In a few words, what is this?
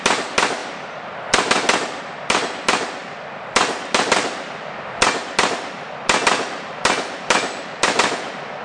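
rifle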